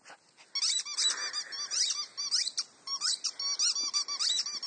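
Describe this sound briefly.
A dog chewing a rubber squeaky toy, setting off rapid runs of high squeaks in bursts, with several short low growls between them.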